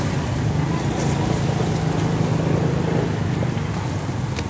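Motorcycle engines running in street traffic close by, a steady low drone, with a light click near the end.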